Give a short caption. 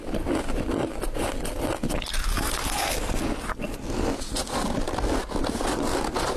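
Freezer frost being bitten and chewed: continuous crisp crunching and crackling as the soft, packed frost breaks up in the mouth.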